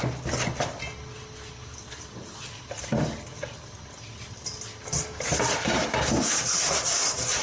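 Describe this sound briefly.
Hands mixing and kneading wholemeal pizza dough in a glass bowl: quick rubbing and scraping strokes against the bowl.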